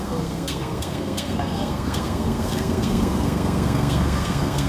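Steady low rumble of street traffic, with scattered light clicks and clinks of metal utensils against bowls.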